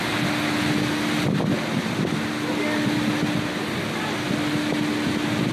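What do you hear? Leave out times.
Steady low machinery hum from the docked car ferry Confederation, with wind buffeting the microphone and a few short knocks.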